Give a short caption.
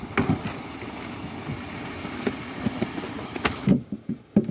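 Plastic crates being handled, knocked and set down: scattered clatters.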